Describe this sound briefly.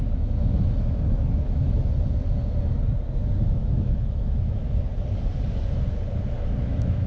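BMW R1250GS boxer-twin engine running steadily while riding, with a low rumble and wind noise over the microphone.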